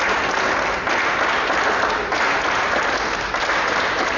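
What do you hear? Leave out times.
Applause.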